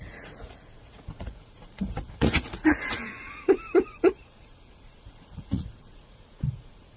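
A kitten's paws striking a mirror as it bats at its reflection: irregular light knocks and taps, with three sharper knocks in quick succession about three and a half seconds in.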